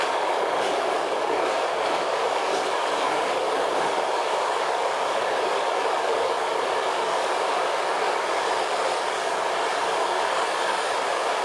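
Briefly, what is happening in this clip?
Passenger carriage of a train running at speed, heard from inside: a steady rumble of wheels on the rails.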